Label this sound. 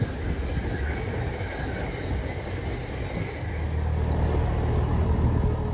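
freight train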